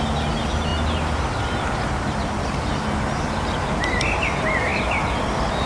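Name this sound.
bird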